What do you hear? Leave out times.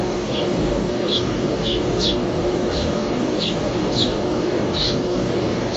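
House sparrow fledgling begging to be fed.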